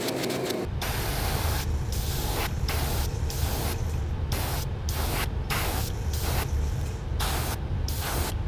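Airbrush spraying paint onto a plastic crankbait blank in short passes: a hiss that cuts in and out about every half second to a second, over a steady low hum.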